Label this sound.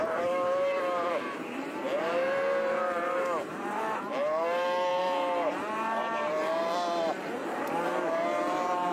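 calf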